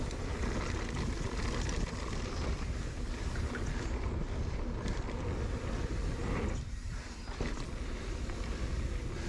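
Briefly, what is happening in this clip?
Wind buffeting a mountain biker's action-camera microphone over the rush of tyres on a dirt trail, with frequent knocks and rattles as the bike runs over bumps at speed.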